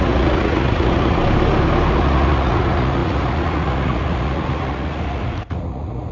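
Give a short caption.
Steady drone of road traffic: a motor vehicle's low engine hum with road noise.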